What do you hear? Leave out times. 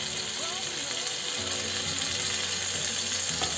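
Steady sizzle of food frying in oil in a pan, with soft squelching and knocks of a plastic potato masher pressing boiled potatoes in a steel pot.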